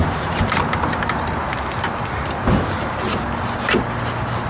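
Hitch bike rack (Hollywood Racks Destination E) being folded by hand: a series of separate clicks and knocks from its metal frame and plastic levers, with a duller thump about halfway and a sharper click near the end.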